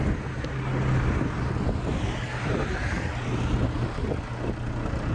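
A car's engine running steadily, with tyre noise as the car reverses slowly across desert sand.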